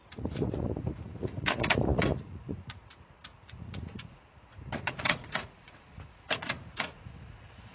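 Metal keypad buttons of a public payphone being pressed: sharp clicks in clusters about one and a half, four and a half and six and a half seconds in, over an uneven low rumble of wind on the microphone.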